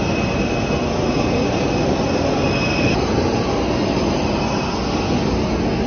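Steady noise of jet aircraft engines running, with a few faint high steady whines in it. The sound changes abruptly about three seconds in.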